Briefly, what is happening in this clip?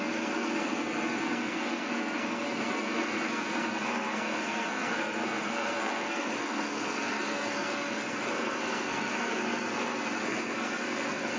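Twin-screw extruder on a bread crumb line and its electric drive motors running: a steady mechanical hum with several held whining tones.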